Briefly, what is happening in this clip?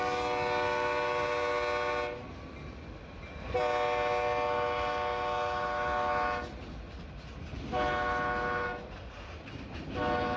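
Freight locomotive's multi-chime air horn, from an EMD SD40, blowing long, long, short, long: the standard warning for a grade crossing. Under the horn the passing train rumbles and its wheels clack on the rails.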